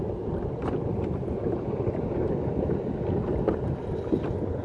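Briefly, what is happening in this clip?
Small waves lapping against a boat's hull, with wind on the microphone and scattered light ticks.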